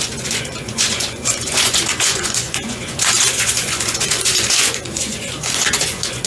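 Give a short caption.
Plastic shrink-wrap crinkling and rustling in irregular bursts as a sealed trading-card box is unwrapped and handled.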